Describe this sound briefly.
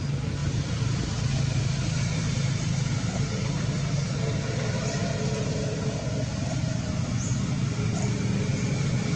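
A steady low mechanical drone, like an engine running, with a hiss over it and no clear breaks.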